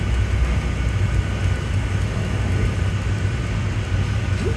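Steady low roar of a glassblowing hot shop's furnace and glory hole burners, cutting off abruptly near the end.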